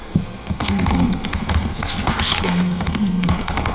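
Typing on a computer keyboard: a quick, irregular run of key clicks, with a few soft voice sounds among them.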